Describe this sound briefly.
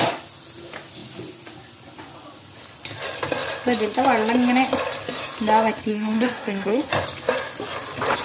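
Wooden spatula stirring soaked green peas in a non-stick pan, the peas rattling and scraping on the pan with a few sharp knocks of the spatula. There is a faint sizzle as the peas' soaking water cooks off.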